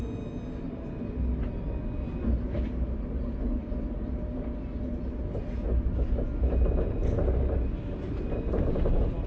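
Alstom Citadis 402 tram running along its track: a steady low rumble of wheels on rail with scattered clicks. It grows louder from about halfway through.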